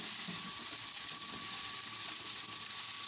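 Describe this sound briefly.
Cement mixer running, its drum turning a batch of cement, sand and pea shingle, a steady hiss with a constant high whine.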